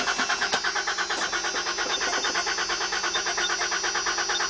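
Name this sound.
engine starter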